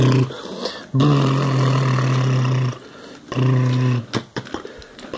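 A man's low voice humming in long, steady drones, imitating a train engine: three stretches of a second or two each with short pauses between, the third starting near the end. A few sharp clicks fall in the pauses.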